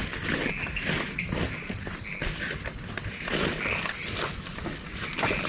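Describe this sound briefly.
A steady, high-pitched drone of night insects.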